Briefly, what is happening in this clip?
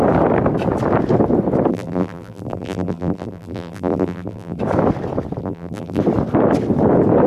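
Wind buffeting a helmet-mounted camera's microphone in gusts that swell and drop, with scattered small clicks.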